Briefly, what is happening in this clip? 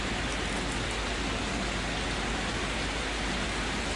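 Steady hissing noise with a few faint crackles scattered through it.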